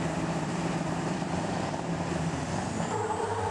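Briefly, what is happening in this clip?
Diesel engines of two semi trucks drag racing at full throttle, pulling away hard from the line. The engine note climbs in pitch, drops back and climbs again several times as they accelerate down the strip.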